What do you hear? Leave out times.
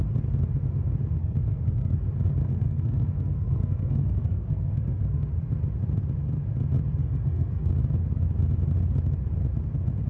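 Cabin noise inside an Embraer E175 regional jet rolling on the ground: a loud, steady low rumble of its GE CF34 turbofan engines and wheels, with no spool-up.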